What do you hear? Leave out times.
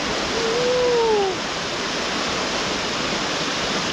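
Waterfall water rushing, a steady hiss.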